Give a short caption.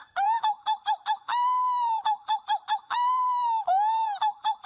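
Seagull calls repeated over and over.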